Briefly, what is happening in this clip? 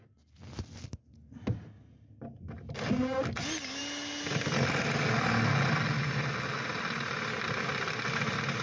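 Electric drill boring into a metal plate with an oiled bit. Handling clicks and knocks come first.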